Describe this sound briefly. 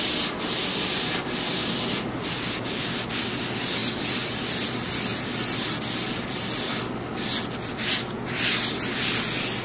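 A gloved hand rubbing a pad back and forth over a sinker cypress tabletop, giving a run of hissing strokes.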